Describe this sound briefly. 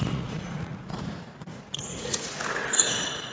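Futsal ball being kicked and bouncing on an indoor court floor: a string of thuds and knocks.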